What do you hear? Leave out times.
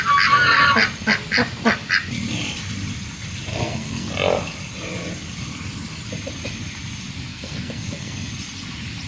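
Domestic waterfowl calling.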